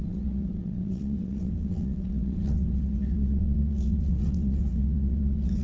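Shun Hikari chef's knife slicing through beef short rib meat along the bone: faint, scattered scraping strokes of the blade over a steady low hum. The blade is working around an oddly shaped rib bone that keeps it from cutting straight through.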